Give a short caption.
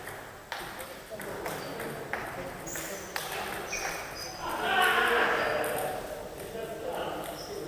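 Table tennis ball clicking back and forth off the bats and table in rallies, with short gaps between points, against voices echoing in a large hall.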